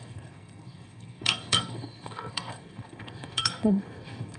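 A metal spoon clinking against ceramic bowls during a meal. There are two clinks close together about one and a half seconds in and another about three and a half seconds in, each with a short ring.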